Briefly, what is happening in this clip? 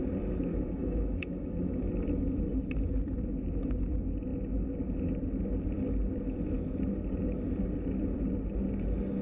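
Loud, steady low rumble of wind and road motion noise on a microphone moving along a road with a group of road cyclists.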